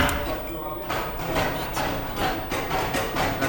paris, la ferme du buisson, studio, setup
setup of a performance at the studio of the la ferme du buisson - the clicking and programming of the light board, conversations and noises of the genie
international city scapes - social ambiences and topographic field recordings